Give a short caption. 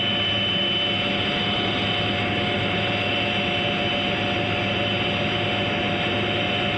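Aircraft engine noise heard from on board: a loud, steady drone with several held tones, unchanging throughout.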